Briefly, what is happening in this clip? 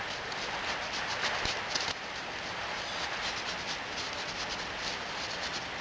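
Moulding facing sand being riddled through a round hand sieve: a steady grainy rustle of sand rubbed through the mesh and pattering down.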